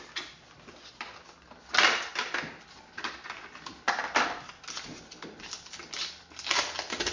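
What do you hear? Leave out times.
Plastic packaging clicking and crinkling as an SSD is handled and unpacked by hand, in a string of short irregular bursts, a few of them louder than the rest.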